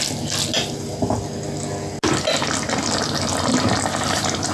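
A spatula stirring fresh fenugreek leaves and tomato masala in a nonstick pot, with a few soft scrapes and clicks. About two seconds in it cuts to the curry simmering, a steady bubbling crackle with scattered pops.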